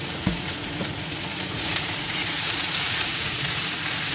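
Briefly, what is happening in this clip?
Beef and vegetables stir-frying in teriyaki sauce, sizzling steadily in a hot pan as they are stirred, with a few knocks of the utensil against the pan.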